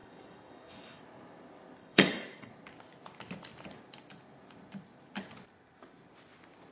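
Hand work on a bark canoe stem: a spruce-root lashing being pulled through and a bar clamp handled. One sharp knock comes about one and a half seconds in, followed by a run of light clicks and taps.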